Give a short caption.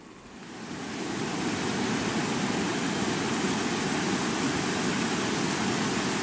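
Flash-flood water rushing down a dry streambed.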